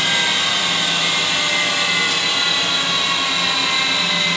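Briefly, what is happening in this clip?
Miele W 425 front-loading washing machine's drum spin winding down.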